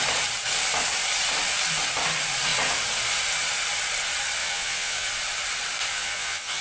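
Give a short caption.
Sliced onions, garlic, ginger, green chillies and curry leaves sizzling steadily in hot coconut oil in a nonstick pan as they sauté, with a few short scrapes of stirring.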